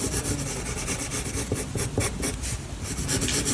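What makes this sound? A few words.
pencil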